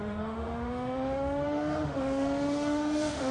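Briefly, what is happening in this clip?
Racing motorcycle engine accelerating hard.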